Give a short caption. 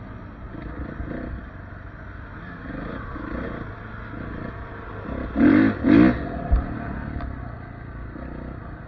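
Dirt bike engine running while riding over a rutted mud track, heard from a camera mounted on the bike.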